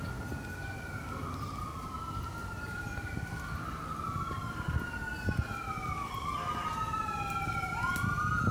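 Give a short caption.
Emergency vehicle siren wailing.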